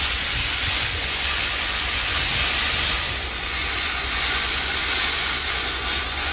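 Copper slag grit blasting: compressed air and abrasive rushing out of a blast nozzle onto a steel ship hull in one loud, steady hiss, with a steady low rumble underneath.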